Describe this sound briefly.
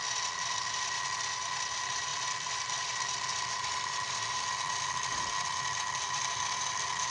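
Harbor Freight mini milling machine running, its 1/8-inch end mill taking a pass through aluminium: a steady motor whine with several high tones over the noise of the cut.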